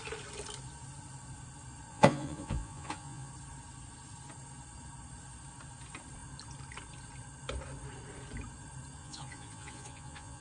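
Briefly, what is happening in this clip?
Water running and splashing at a kitchen sink, with small clicks and knocks of dishes or utensils.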